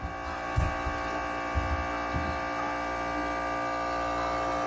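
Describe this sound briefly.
Outin portable espresso machine's small electric pump running with a steady hum as it pushes water through the coffee into the cup below, extracting espresso. A few clicks come as it starts.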